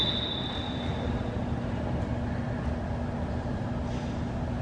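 The end of a referee's whistle blast, one steady high tone that dies away in the gym's echo within about the first second, followed by steady hall noise with a faint low hum.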